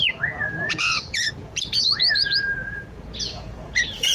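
Oriental magpie-robin singing: a varied run of sharp chirps and quick up-and-down whistles, with a long, level whistle a little past the middle.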